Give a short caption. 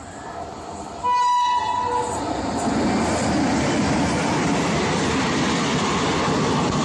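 Indian Railways ICF passenger coaches running past at speed, their wheels rattling and clacking over the rail joints.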